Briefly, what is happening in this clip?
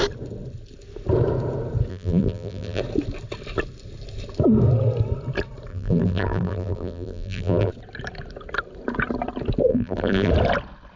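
Water heard through a camera under and at the sea's surface: muffled sloshing, gurgling and bubbling, with scattered crackling clicks and several louder splashing surges.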